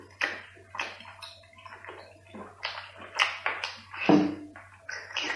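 A person biting into and chewing a firm piece of seafood meat: a run of short mouth clicks and smacks, two or three a second, over a faint steady hum.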